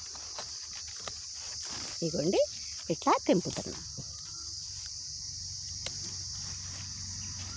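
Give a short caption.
A steady, high-pitched insect chorus.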